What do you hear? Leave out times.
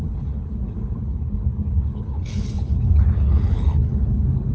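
Steady low rumble of a car driving on the road, heard from inside the cabin, with a few short noises over it.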